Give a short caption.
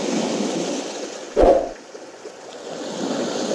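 Surf: waves washing in and fading away as a rushing sound.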